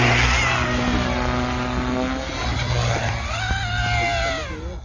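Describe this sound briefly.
Small radio-controlled model helicopter flying.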